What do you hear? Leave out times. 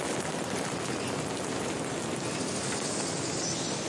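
Stream running over rocks below a small waterfall: a steady, even rush of water, with faint bird chirps here and there.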